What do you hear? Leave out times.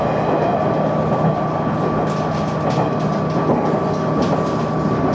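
KiHa 100 diesel railcar running along the line, heard from inside the passenger cabin: a steady rumble with wheels clicking over the rail joints.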